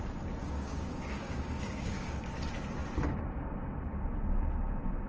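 Tap water running over raw meat in a mesh strainer as it is rinsed by hand in a stainless steel sink. The water stops about three seconds in with a small knock, leaving a low rumble behind.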